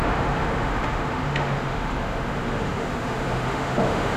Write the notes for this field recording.
Mériadeck is the “post-apocalyptic” concrete district of Bordeaux. It was built in the 1960’s, wiping out a former working-class neighborhood that had become unhealthy.